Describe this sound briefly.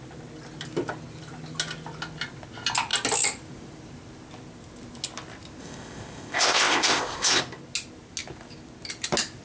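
Metal exhaust pipe and bracket hardware and hand tools clinking and clattering in irregular short bursts as the pipe is moved and test-fitted.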